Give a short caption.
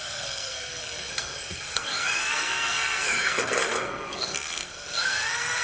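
Corded electric drill driving frame screws through a flat bracket into steel frame tubing. Its motor whine rises each time the trigger is pulled and drops away as the screw seats, several times over.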